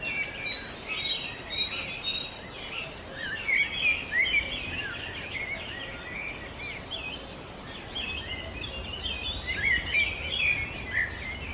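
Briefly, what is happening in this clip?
Songbirds chirping and calling, many quick overlapping notes.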